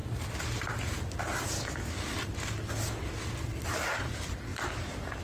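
Hands squeezing and crumbling clumps of red dirt in a bowl: a few short gritty crunches and crackles, the sharpest a snap a little before four and a half seconds in, over a low steady hum.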